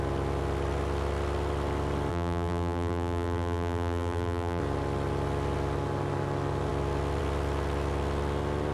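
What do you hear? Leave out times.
A paramotor's two-stroke engine and propeller running steadily in flight.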